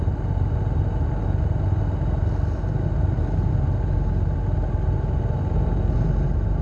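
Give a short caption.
A nearby engine idling steadily without revving.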